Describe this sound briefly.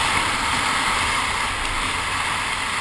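Surf and whitewater rushing around a sit-on-top kayak as it rides broken waves, with a few sharp splashes.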